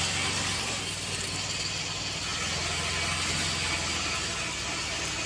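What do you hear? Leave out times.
Engine of a moving road vehicle running steadily with a low hum, heard from on board along with road and wind noise.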